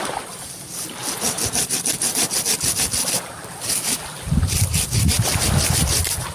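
Hand saw cutting through santigi (Pemphis acidula) wood in fast, even back-and-forth strokes, in two runs with a short pause between.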